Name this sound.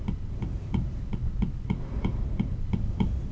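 stylus tapping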